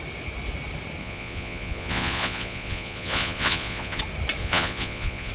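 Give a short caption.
Handfuls of charcoal clattering and rustling as they are tipped into the top of a clay-and-brick shaft furnace to charge it during an iron smelt: four or five short scrapes and clatters.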